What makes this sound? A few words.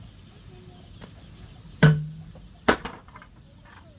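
bamboo poles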